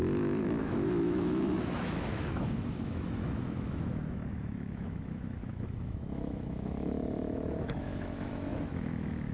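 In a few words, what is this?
dirt bike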